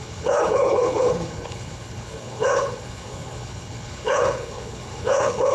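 A dog barking repeatedly in short barks, about six of them, some in quick pairs.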